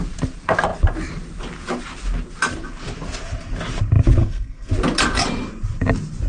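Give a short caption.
Irregular knocks, light rattles and rubbing as a metal door's glass panes and frame are wiped down by hand with a cloth.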